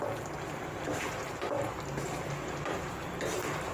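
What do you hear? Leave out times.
Spatula stirring vegetable manchurian balls through a thick, steaming sauce in a nonstick wok.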